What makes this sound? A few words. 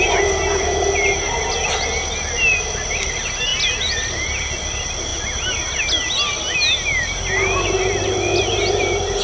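howler monkey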